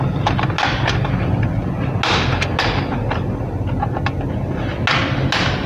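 Plastic snap-fit clips of an Acer Z1402 laptop's case popping loose as the case halves are pried apart by hand: a series of sharp clicks, the loudest two pairs about two seconds in and again near the end. A low steady hum runs underneath.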